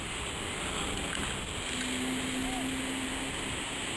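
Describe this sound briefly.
Wind buffeting the microphone over breaking surf, with a motorboat's outboard engine running as the boat crosses the bar.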